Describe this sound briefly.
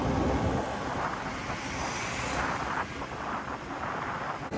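Riding a small motor scooter through city traffic: wind rushing on the microphone and road noise, with the scooter's steady engine hum.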